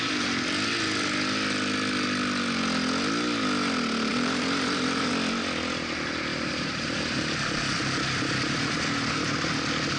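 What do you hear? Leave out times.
Sport quad (ATV) engine running under throttle while riding over sand, its revs rising and falling over a steady rush of noise.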